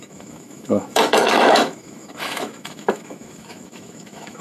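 A glass bowl of crisp fried crickets being handled: a sudden scrape and clatter lasting about a second as the bowl and crickets are worked over the flat pan, then a softer rustle and a small click.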